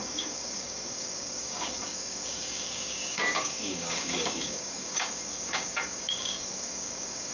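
Steady high-pitched drone of summer cicadas, with scattered clinks and knocks of dishes and utensils being handled; the loudest is a sharp clatter about three seconds in, with a few lighter clinks after it.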